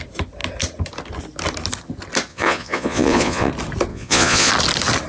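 Something being crumpled in the hands: scattered crackles at first, then a dense, continuous crinkling from about four seconds in.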